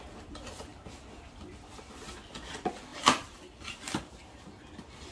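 A few scattered clicks and knocks from parts being handled, with light rubbing between them. The loudest is a sharp knock about three seconds in.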